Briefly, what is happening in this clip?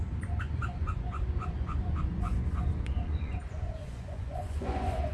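A kra-chon, a small squirrel-like mammal, calling.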